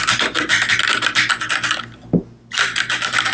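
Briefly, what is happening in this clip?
Keychron K6 mechanical keyboard with Keychron red linear switches and ABS plastic keycaps being typed on: fast runs of keystrokes with a few short pauses.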